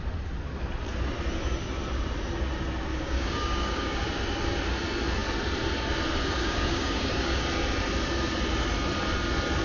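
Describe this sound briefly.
Xiaomi Robot Vacuum X20+ running.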